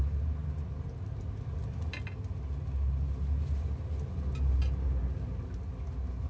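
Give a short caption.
Crabmeat patties sizzling in hot oil in a nonstick frying pan, over a steady low hum, with scattered sharp clinks of a plate and knife being handled.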